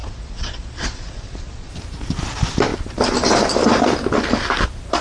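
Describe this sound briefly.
Crayon scribbling on paper.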